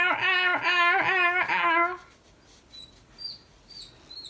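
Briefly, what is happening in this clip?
A pet animal calling again and again.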